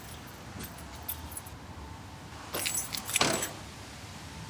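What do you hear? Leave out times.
Keys jangling and clicking as a man opens a car door and climbs out.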